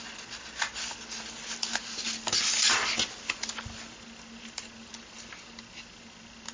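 Hands handling a sticker sheet and a plastic planner divider: scattered light taps and clicks, with a short rustle about two seconds in as a tab sticker is peeled and pressed on. A faint steady hum sits underneath.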